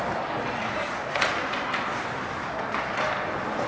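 A few sharp hockey-stick hits during play, the loudest about one and a half seconds in, over a steady background noise.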